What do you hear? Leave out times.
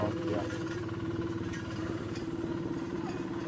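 Walk-behind double-drum asphalt roller's small engine running steadily while it compacts fresh hotmix asphalt.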